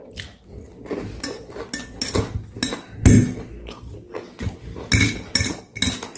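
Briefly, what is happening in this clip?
Metal fork and serrated knife clinking and scraping on a ceramic plate while cutting up a breaded cutlet: a long, irregular string of sharp clinks, with close-up chewing in between.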